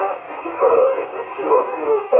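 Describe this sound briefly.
A recorded CQ call in a man's voice played back through the FX-4CR transceiver's small built-in speaker in its voice-monitor mode. It is faint and thin, not crystal clear, which may be down to the microphone used to record it.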